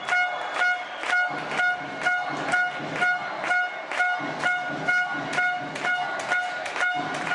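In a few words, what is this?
horn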